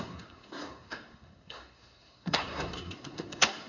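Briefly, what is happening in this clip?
A door being opened.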